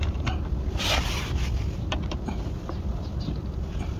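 Light scattered clicks and a short rustle of small fasteners being handled and fitted by hand under the plastic cover of an electric scooter's footboard, over a steady low rumble.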